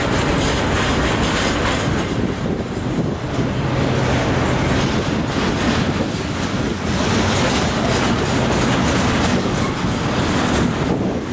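Double-stack intermodal well cars of a BNSF freight train rolling past: a steady rumble and hiss of steel wheels on the rails, with repeated wheel clicks.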